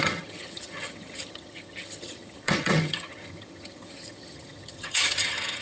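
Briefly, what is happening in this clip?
Steel balls from a Ford power steering gearbox's recirculating-ball piston dropping and clinking onto a sheet-metal tray as the piston is worked off the worm shaft. The clicks come at irregular intervals and vary in loudness, mixed with knocks and short scrapes of the metal parts being handled.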